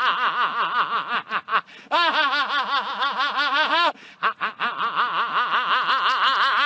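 An elderly man laughing hard in a rapid, high-pitched cackle of quick repeated 'ha-ha' pulses, about six a second. The laugh comes in three long runs, with short breaks for breath about one and a half seconds in and about four seconds in.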